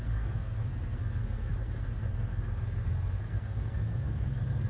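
A truck engine idling: a steady low rumble.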